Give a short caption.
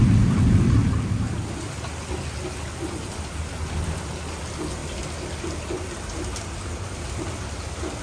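Steady rain falling in a thunderstorm.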